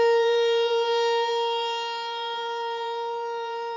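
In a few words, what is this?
warning siren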